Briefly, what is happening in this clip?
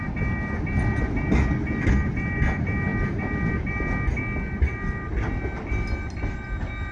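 Loaded freight wagons rolling past with a low rumble and sharp wheel clacks over the rail joints.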